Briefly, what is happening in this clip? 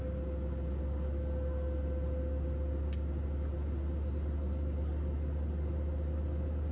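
Cabin noise of an Airbus A320neo in flight: a steady, loud rumble of the engines and rushing air, with a steady drone-like tone running through it.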